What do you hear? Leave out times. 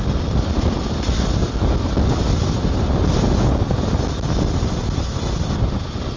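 Sawmill band saw running and ripping timber planks: a steady, loud machine drone with a higher hiss that comes and goes several times as the blade cuts.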